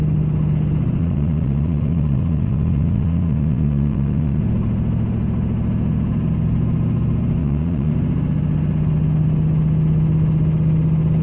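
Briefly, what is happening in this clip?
Duramax V8 turbodiesel pickup engine heard from inside the cab, working under steady load as it tows a semi up a steep grade.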